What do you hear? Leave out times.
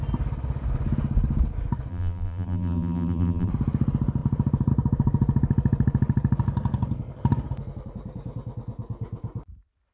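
Motorcycle engine running under the rider.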